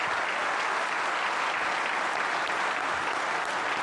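Large audience applauding steadily in an auditorium, many hands clapping together with a few sharper individual claps standing out.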